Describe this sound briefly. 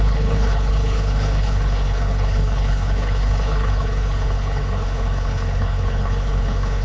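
Jeep Wrangler 4xe's 2.0-litre turbocharged four-cylinder idling on a cold start with its stock intake. It is heard first at the engine bay.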